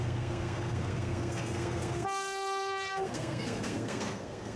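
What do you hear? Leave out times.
SM42 diesel-electric shunting locomotive sounding its horn.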